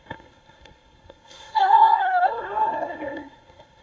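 A loud, high-pitched drawn-out vocal cry about two seconds in, held briefly and then sliding down in pitch and breaking up over about a second and a half.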